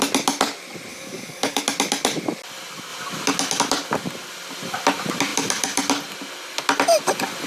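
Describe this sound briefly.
Wooden mallet striking a steel chisel, chopping a mortise in a hardwood beam.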